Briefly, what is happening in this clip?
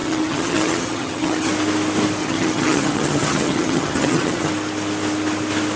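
Boat engine running steadily, a constant hum at one unchanging pitch, with wind noise on the microphone.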